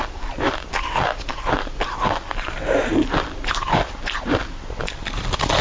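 Biting and chewing of crunchy, snow-like frozen ice chunks close to the microphone: a run of crisp, irregular crunches.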